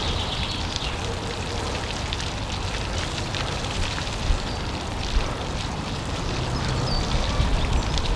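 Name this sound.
outdoor ambience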